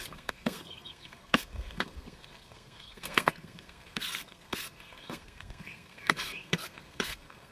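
Kitchen knife chopping on a cutting board: about a dozen sharp, irregular knocks, with a few short scrapes of the blade across the board between them.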